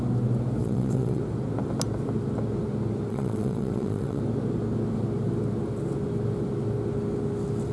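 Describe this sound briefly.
Engine running steadily, a low hum with a few faint clicks over it.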